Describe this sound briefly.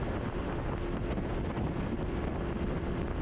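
Wind buffeting the microphone over the steady drone of a Can-Am Ryker 900's three-cylinder engine while riding, the engine note holding level with no revving.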